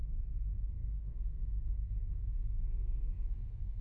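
Car driving in city traffic, heard from inside the car as a loud, steady low rumble.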